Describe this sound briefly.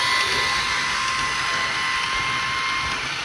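Märklin mini-club Z-scale model trains running on the layout.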